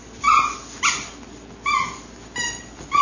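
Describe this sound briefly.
Short high-pitched squeaks, repeated irregularly and some in quick pairs, as a small dog plays with a plush toy. Before them comes a quick run of clicks.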